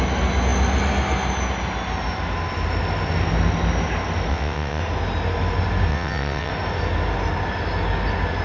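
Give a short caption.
Reading & Northern diesel locomotives moving slowly through yard track: a steady engine rumble with sustained high-pitched wheel squeal from the curves and switches.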